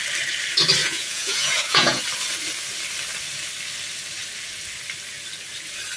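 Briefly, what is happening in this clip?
Dried anchovies, shallots and green chilli sizzling in oil in a wok, stirred with a slotted metal spatula that scrapes and knocks against the pan in irregular strokes.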